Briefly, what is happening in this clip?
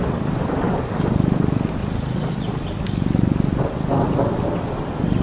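Steady rain with thunder.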